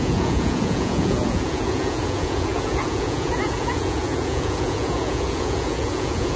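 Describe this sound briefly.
Waterfall pouring over a rock ledge into a shallow pool.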